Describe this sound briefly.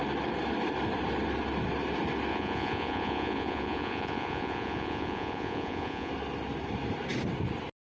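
LHB passenger coaches of an express train running past at speed: a steady rush of wheels on rail.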